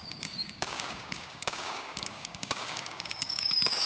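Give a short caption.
Fireworks going off in quick succession: many sharp bangs and crackles.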